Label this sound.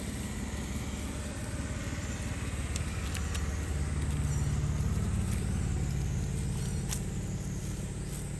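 vehicle engine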